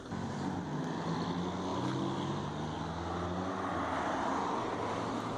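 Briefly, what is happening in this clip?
A car engine running under acceleration as a sports coupe drives past.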